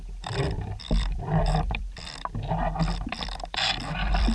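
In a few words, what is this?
underwater water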